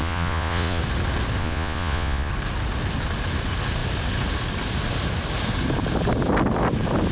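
Heavy wind buffeting on the microphone of a camera moving at skiing speed down a slope, over the hiss of skis running on groomed snow.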